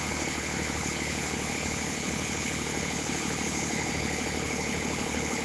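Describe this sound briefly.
Cummins ISL 8.9-litre six-cylinder diesel running at idle, steady and even.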